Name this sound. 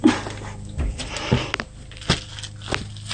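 crawling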